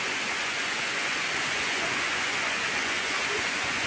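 Heavy tropical downpour: a steady, even hiss of rain.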